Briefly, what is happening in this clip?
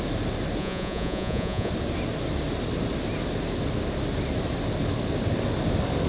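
Steady rush of a tall waterfall.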